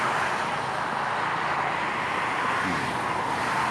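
Road traffic going past: a steady rush of vehicle and tyre noise.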